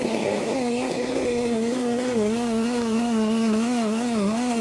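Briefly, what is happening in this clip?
Turbocharged diesel engine of a Chevrolet Silverado pulling truck running at full throttle, hauling a weight-transfer sled.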